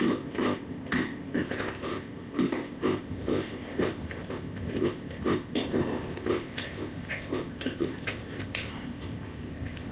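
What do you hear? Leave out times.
Close-up eating sounds: chewing and biting into pizza, with irregular light clicks and knocks of chopsticks against ceramic plates.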